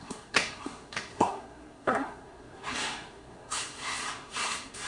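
A few sharp clicks as an olive oil spray can is handled, then several short hisses of the aerosol spraying cooking oil onto a metal baking pan.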